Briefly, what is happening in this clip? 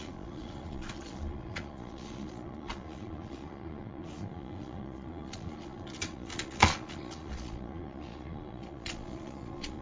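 Water running from a kitchen tap onto greens in a plastic colander over a metal sink, with splashing and dripping.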